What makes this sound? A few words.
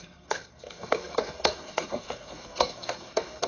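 spoon stirring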